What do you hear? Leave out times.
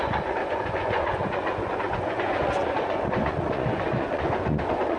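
Distant train approaching along the line.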